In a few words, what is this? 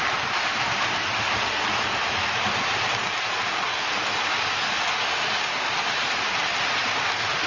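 model train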